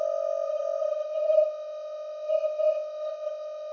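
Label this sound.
voice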